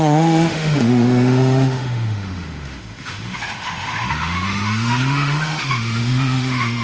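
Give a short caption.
Fiat Cinquecento rally car's small engine revving hard and falling away again and again through gear changes and lifts for the corners.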